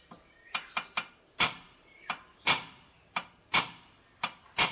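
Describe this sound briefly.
Hammer blows on the metal front wheel hub of a Suzuki Karimun Estilo with its wheel removed.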